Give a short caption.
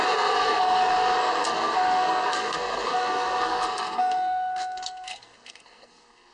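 A 1997 Ford F250's 7.3 L Power Stroke turbo-diesel V8 idles steadily.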